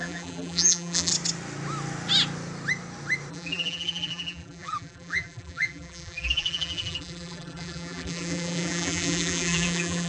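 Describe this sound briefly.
Long-tailed shrike calling.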